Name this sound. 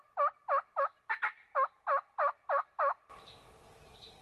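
turkey call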